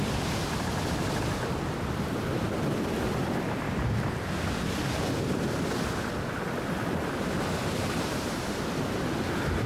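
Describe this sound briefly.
Storm ambience: a steady rush of rain, wind and sea.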